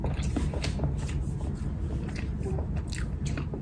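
A person chewing a soft green tea Swiss roll with cream filling, faintly, with small irregular mouth clicks scattered through.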